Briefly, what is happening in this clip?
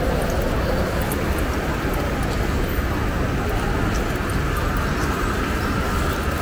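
City street ambience: a steady low rumble with no distinct events standing out.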